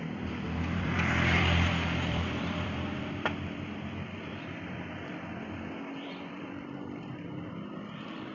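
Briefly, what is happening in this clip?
Passing road traffic.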